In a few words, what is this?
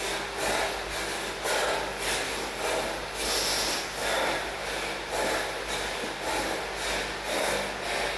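breathing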